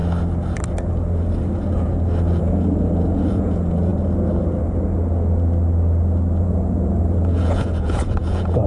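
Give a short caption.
Steady low hum, like a motor running, with a constant pitch.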